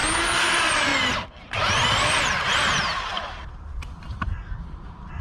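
Electric drill driving an earth auger into the soil, run in two bursts, each rising and falling in pitch as the motor speeds up and slows; it stops about three and a half seconds in.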